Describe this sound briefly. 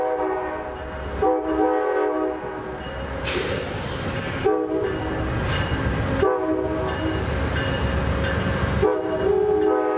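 Amtrak GE Genesis diesel locomotive sounding its air horn in a series of sustained multi-note blasts.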